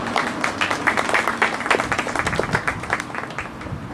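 A small audience clapping, the applause thinning out and dying away near the end.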